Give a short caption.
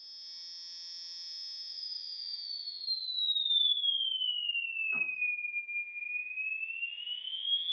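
Csound emulation of the EMS VCS3's resonant voltage-controlled filter, fed a low-frequency modulated ramp wave.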